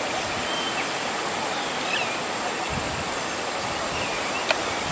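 Steady outdoor ambience: a constant high-pitched insect drone with a few faint bird chirps, and a single short click near the end.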